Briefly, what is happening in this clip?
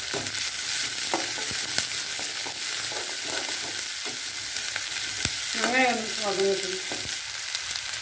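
Sliced shallots and dried red chillies frying in an aluminium kadai, a steady sizzle throughout. A steel spatula stirs and scrapes, knocking against the pan now and then.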